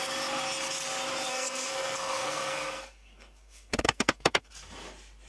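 Router on a Pantorouter cutting wood for mortise-and-tenon joinery, with dust extraction running: a steady noise with a constant whine that cuts off about three seconds in. About a second later comes a quick run of about six sharp knocks.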